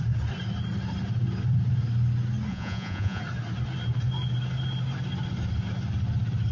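Engine and road noise of a moving vehicle heard from on board: a steady low drone, with a short hiss near the end.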